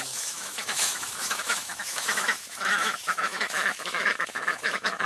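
Domestic hen ducks quacking in a rapid chatter that grows louder about one and a half seconds in, as they crowd in at feeding time.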